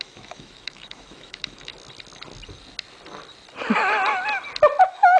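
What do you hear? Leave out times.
A Pembroke Welsh corgi sniffing and snuffling, with light ticks of claws.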